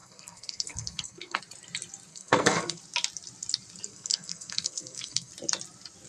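Hot oil in a deep-frying pan sizzling and crackling with many small pops as fried breaded sandwich pieces drip and drain on a wire skimmer above it. A louder burst comes about two seconds in.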